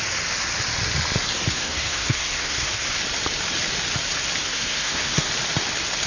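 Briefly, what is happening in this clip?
Steady hiss of a tall waterfall's thin dry-season flow of water falling and splashing, with a few faint scattered ticks.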